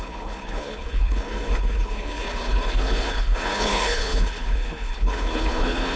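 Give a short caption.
Kawasaki dirt bike engine on the trail, its pitch rising under throttle and dropping again over and over as the rider accelerates and shifts, heard from a helmet-mounted camera with a heavy low wind rumble.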